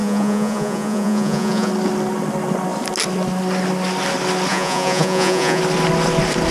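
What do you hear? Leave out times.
Sea water washing against the shore with wind buffeting the microphone.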